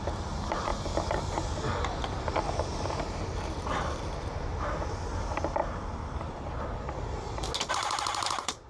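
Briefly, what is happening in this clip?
Airsoft guns firing.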